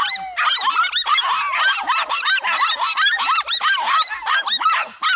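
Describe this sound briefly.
Several dogs barking and yapping nonstop in high, overlapping calls as they hold a tegu lizard at bay.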